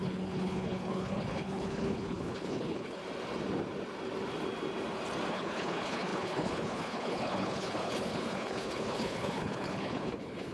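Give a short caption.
A Challenger MTC775E rubber-tracked tractor's diesel engine running with a steady hum as the tractor drives about, with running noise from the tracks.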